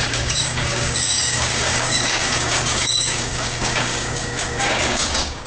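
LiftMaster garage door opener motor running as the door closes: a steady hum with clinks and rattles from the door, stopping about four and a half seconds in.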